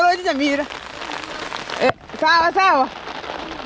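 Steady rain falling, under a voice that calls out twice, in the first second and again near three seconds, with a single sharp click between.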